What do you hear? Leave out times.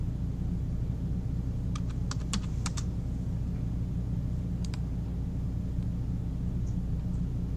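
Typing on a computer keyboard: a few short runs of sharp key clicks, over a steady low hum.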